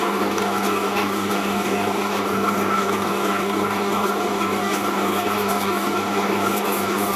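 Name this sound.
drill press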